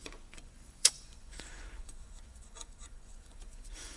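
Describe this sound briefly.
Wooden seat slats and bar clamps being handled and fitted into a wooden chair frame on a workbench: scattered soft clicks and knocks of wood and clamp parts, with a few sharper taps.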